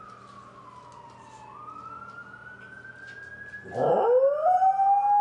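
A distant fire truck siren wails, its pitch falling and then rising again. About four seconds in, a corgi starts howling loudly in imitation of it: the howl sweeps sharply up and then holds on one steady note.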